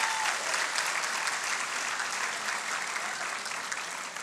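Large audience applauding steadily, the clapping thinning out near the end.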